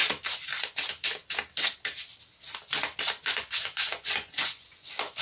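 A deck of tarot cards being shuffled by hand: a run of quick clicks, about four or five a second, uneven in strength.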